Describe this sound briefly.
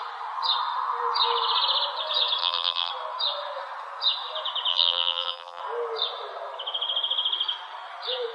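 Songbirds singing in a park: short, rapid trilled phrases follow one another throughout, over a steady background hiss.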